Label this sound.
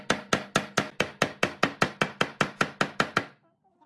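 knocking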